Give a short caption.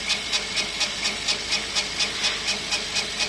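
CO2 laser engraving machine running, its laser head driven back and forth over the work.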